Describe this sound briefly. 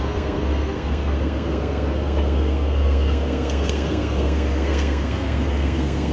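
Steady city street traffic noise with a heavy low rumble throughout.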